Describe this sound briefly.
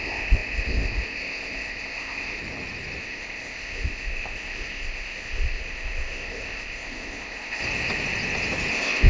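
Night insect chorus of crickets trilling steadily with a fast pulsing shimmer above.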